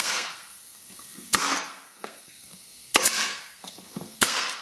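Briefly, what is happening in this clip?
Pneumatic stapler firing staples into plywood.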